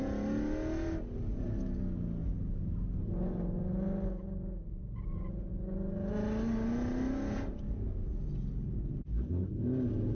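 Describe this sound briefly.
Modified Ford Mustang GT V8 with long-tube headers, X-pipe and Borla ATAK mufflers, heard from inside the cabin while running an autocross course.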